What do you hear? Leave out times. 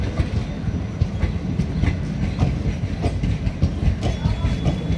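Indian Railways passenger coaches rolling past, their wheels clicking over rail joints at an irregular pace over a steady low rumble.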